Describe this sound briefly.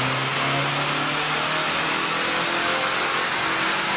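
A 10th-generation Honda Accord's turbocharged four-cylinder engine at full throttle under load, its pitch climbing steadily through the revs as on a dyno pull, with a high turbo whine rising along with it.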